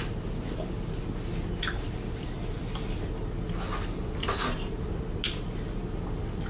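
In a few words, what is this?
cutlery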